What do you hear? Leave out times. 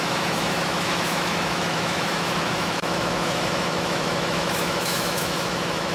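Straight line wire drawing machine running: a steady mechanical hum from its motors and belt-driven capstan blocks.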